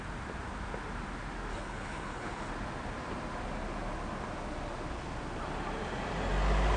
Berlin: Vermessungspunkt Friedelstraße / Maybachufer - Klangvermessung Kreuzkölln ::: 08.09.2010 ::: 02:08
8 September 2010, 02:08